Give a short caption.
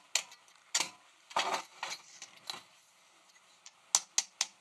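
Irregular sharp ticks and scratches of a pointed metal marking tool scoring lines on a plastic model girder bridge section against a steel ruler.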